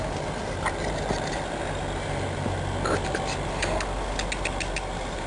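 A steady low engine hum, like a motor idling, with scattered light clicks and taps over it.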